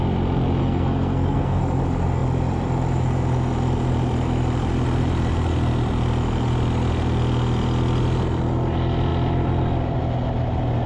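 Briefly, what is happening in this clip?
Quad bike (ATV) engine running under way, heard close from the rider's seat: a steady engine note that rises and falls a little in pitch.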